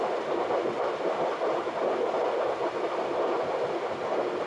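Steady rushing noise of airflow and engines in the flight deck of a Boeing 737 on short final approach.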